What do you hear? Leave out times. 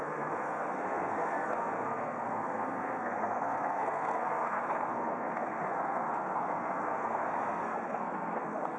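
Road traffic passing.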